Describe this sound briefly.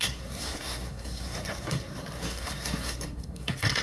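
Tissue-paper wrapping rustling as art supplies are pulled out of a cardboard box, with three sharp clacks as plastic-packaged items are set down on a wooden desk.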